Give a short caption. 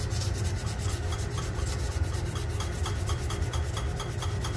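Hand-sanding a wooden pen blank spinning on a wood lathe: a continuous abrasive rubbing hiss with a fast, even pulsing, over the lathe's steady low motor hum.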